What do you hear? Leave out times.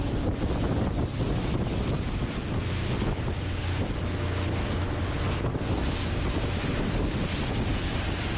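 Wind buffeting the microphone over water rushing and splashing along the hull of a fast-moving motorboat.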